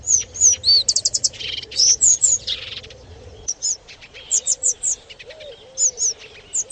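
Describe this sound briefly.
Swamp flycatcher (Muscicapa aquatica) calling.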